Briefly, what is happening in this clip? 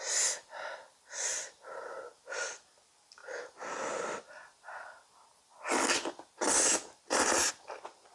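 Close-miked eating of a soft, well-cooked potato and tomato gratin.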